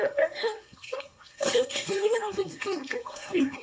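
A woman sobbing: wavering, wailing cries with shaky, noisy breaths, broken by a short pause about a second in.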